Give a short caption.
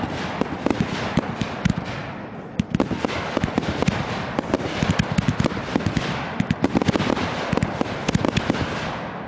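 Aerial fireworks going off in a continuous barrage.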